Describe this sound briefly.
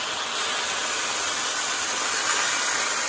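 Shark vacuum cleaner running steadily, its motor and rushing air giving a continuous hiss as the nozzle sucks up dust and lint.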